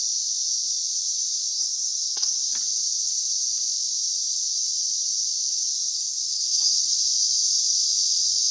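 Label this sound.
insects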